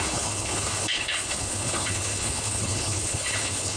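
Gas torch flame hissing steadily as it heats an alloy wheel, over a steady low hum. Two sharp clicks come about half a second in.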